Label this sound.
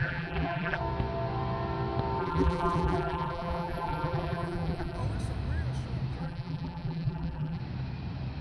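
train horn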